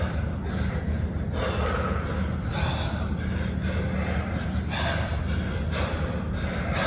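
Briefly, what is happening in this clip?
A person breathing hard from exertion.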